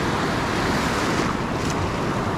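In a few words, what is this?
ambient noise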